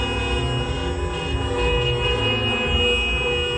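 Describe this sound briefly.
Many horns honking at once, several steady held tones overlapping and cutting in and out.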